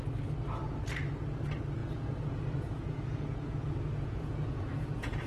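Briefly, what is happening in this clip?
A metal kitchen scoop scraping cooked acorn squash flesh from the shell and knocking it into a skillet: scattered short scrapes and clicks.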